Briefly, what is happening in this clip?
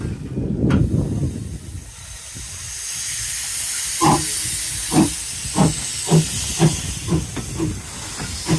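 Small steam tank locomotive pulling away: a loud hiss of steam from its open cylinder drain cocks.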